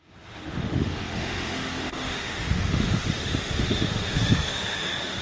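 Outdoor background noise fading in: an irregular low rumble under a steady hiss, with a faint high-pitched tone that joins about two seconds in.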